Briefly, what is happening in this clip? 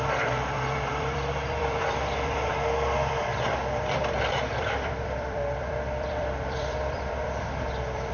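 CAT hydraulic excavator running steadily under load as it loads a dump truck: a low engine drone with a whine that wavers slightly in pitch.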